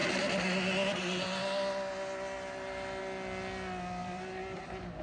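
Ferrari Enzo's V12 engine accelerating hard away from the line, with one upshift about four and a half seconds in, then pulling again. The sound fades slightly as the car draws away.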